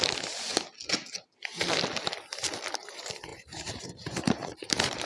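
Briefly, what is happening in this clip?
Layers of gift wrapping being torn open and crumpled by hand, irregular rustling and tearing in quick bursts with a couple of short pauses.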